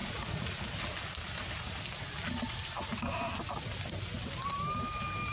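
Steady high drone of insects over low rumbling outdoor noise. There are a few soft clicks around the middle, and near the end comes one whistled call about a second long that rises briefly, then holds level.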